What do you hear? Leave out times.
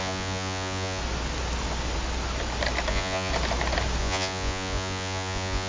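Computer keyboard typing: scattered key clicks, a few at a time, over a steady low hum and hiss.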